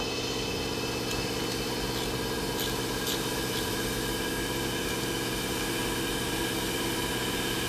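A steady mechanical hum made of several held tones, unchanging throughout, that cuts off abruptly near the end.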